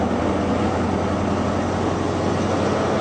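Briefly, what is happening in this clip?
Diesel engine of a Class 43 HST power car running steadily with a low hum.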